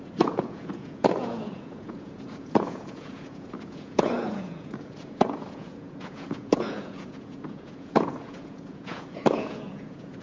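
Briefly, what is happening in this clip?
Tennis ball struck back and forth in a long baseline rally.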